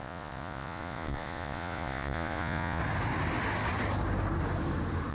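A road vehicle approaching and passing: its tyre and road noise swells steadily to a peak about three and a half seconds in, then the hiss fades and leaves a low rumble.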